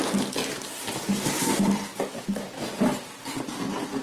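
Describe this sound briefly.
Cardboard box being opened by hand, its flaps pulled up and its plastic wrapping crinkling.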